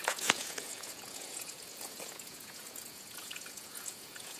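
Water trickling, with a few sharp knocks in the first half-second.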